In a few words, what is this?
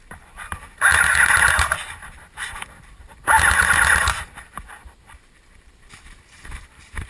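airsoft gun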